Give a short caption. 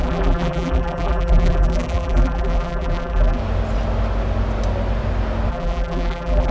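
Diesel engine of a large Liebherr mobile crane running steadily with a low hum.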